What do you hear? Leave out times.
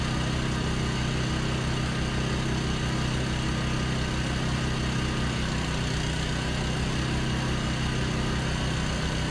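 Small gasoline pony motor on an RGN lowboy's gooseneck, the engine that drives the trailer's hydraulics, running steadily.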